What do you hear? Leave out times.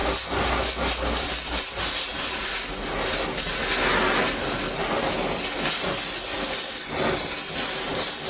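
Oxy-acetylene cutting torch hissing steadily as its flame heats a rubber control-arm bushing to break the bushing's bond.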